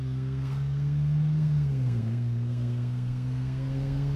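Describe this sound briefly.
BMW 335i's N54 twin-turbo inline-six heard from inside the cabin on a small test pull, revs rising.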